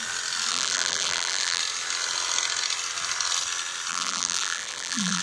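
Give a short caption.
Electric sheep-shearing clippers running steadily as they cut through a sheep's fleece, with a constant buzzing hum that swells and dips slightly as the strokes go.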